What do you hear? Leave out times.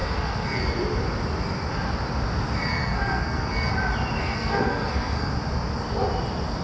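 Outdoor ambience.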